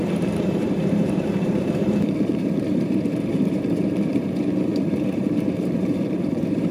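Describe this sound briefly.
Robot Coupe food processor running steadily, its blade pureeing poached whole oranges with almond meal, sugar and eggs into a fine batter in the stainless steel bowl.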